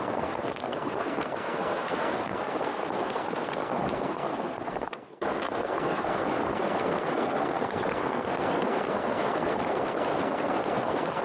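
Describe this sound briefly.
Steady rushing wind and road noise of a moving car, picked up by a camera mounted on the outside of the car.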